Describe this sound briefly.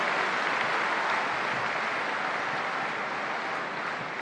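Large audience applauding, the clapping gradually dying down.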